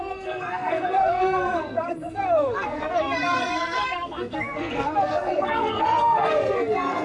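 A group of women's voices chattering and exclaiming over one another, several at once, with wide swings in pitch.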